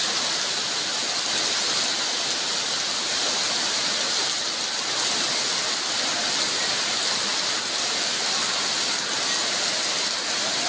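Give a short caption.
Heavy tropical rain pouring steadily onto a wet yard, a dense, even hiss of falling water with no let-up.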